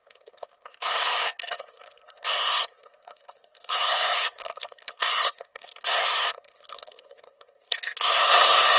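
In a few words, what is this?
sewing machine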